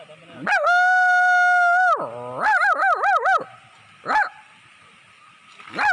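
A man imitating a dog with his voice: a long, steady high whine about half a second in, then a run of wavering, yelping whimpers, a short yip, and more wavering whimpers near the end.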